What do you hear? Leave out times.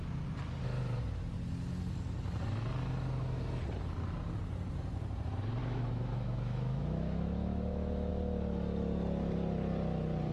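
Off-road vehicle engine running under throttle over rough ground.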